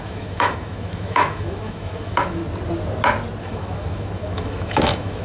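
Knife chopping a banana: five sharp knocks of the blade, about a second apart, with a longer pause before the last one.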